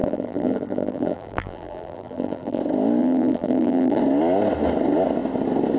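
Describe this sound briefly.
Two-stroke enduro motorcycle engine, a Husqvarna TE 300, heard from the rider's helmet, revving up and down again and again as the throttle is worked over a rocky trail, with a few sharp knocks and clatter from the bike.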